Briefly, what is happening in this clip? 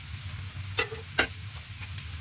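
Boiled potatoes being stirred and mashed with a steel spatula into onions frying in a pan, over a low sizzle.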